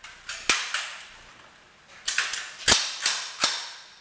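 M16 rifles firing 5.56 mm single shots on an indoor firing range: about half a dozen sharp reports at uneven intervals, some close together. The loudest comes about two and a half seconds in. Each report leaves a short echo.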